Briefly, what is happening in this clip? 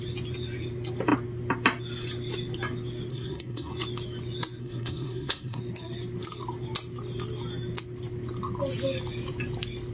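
Cutlery and dishes clinking.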